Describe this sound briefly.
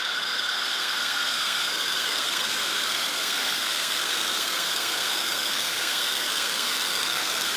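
Loud, steady rush of airflow over a camera mounted on the back of a Nimbus-2 sailplane's fuselage in gliding flight.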